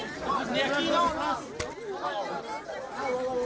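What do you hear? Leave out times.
Crowd chatter in a tight press scrum: several voices talking over one another.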